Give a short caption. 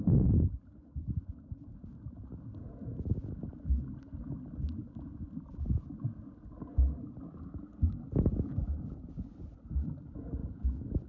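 Muffled underwater noise picked up by a submerged camera: a low, dull rush of moving water with irregular thumps and knocks against the housing.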